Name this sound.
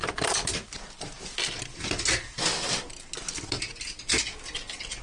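handling noise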